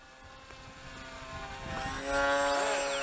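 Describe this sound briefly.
A radio-controlled model airplane's motor and propeller flying past.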